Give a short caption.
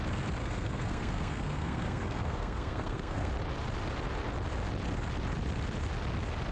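Loud, steady wind rush buffeting the microphone of a moving motorcycle, with a faint engine hum showing through now and then.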